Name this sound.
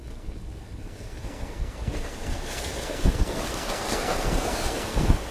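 waves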